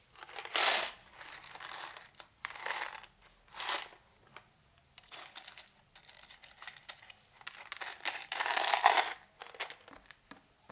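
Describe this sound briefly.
Crinkling and rustling from hands handling foam craft letters and sticking them onto a popsicle-stick house, in several short bouts.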